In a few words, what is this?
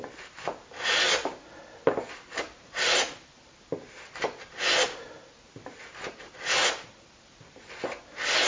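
hand plane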